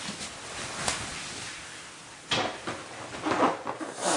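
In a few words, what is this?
breathing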